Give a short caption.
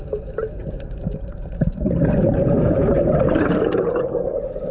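Scuba diver breathing through a regulator underwater.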